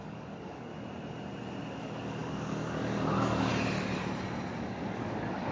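A passing engine drone, growing louder to a peak about three and a half seconds in, then easing off a little.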